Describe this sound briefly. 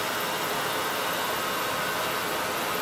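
Honda V6 engine running steadily under test, a constant even noise with no change in pitch.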